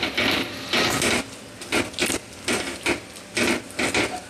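A silicone spatula stirs and scrapes a thick, moist grated-beetroot mixture around a metal kadhai, making a string of short, soft scrapes about two or three a second.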